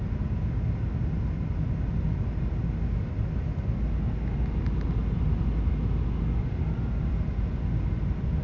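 Boeing 777 cabin noise in the climb after takeoff: a steady low roar of the jet engines and rushing air.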